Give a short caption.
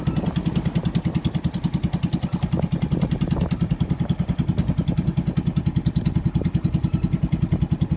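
Small wooden fishing boat's engine running steadily at cruising speed while the boat travels across the water, a low, even, fast-pulsing drone with no change in speed.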